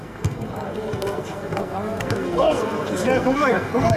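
A football thudding once about half a second in, then players' voices calling out across the pitch in the second half.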